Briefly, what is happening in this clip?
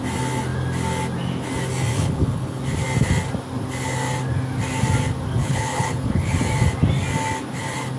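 Bench-mounted electric motor running steadily with a hum, its abrasive wheel scraping a small rusty bolt held against it; the scraping hiss rises and falls as the bolt is pressed on and turned.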